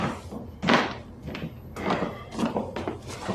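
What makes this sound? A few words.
handling noise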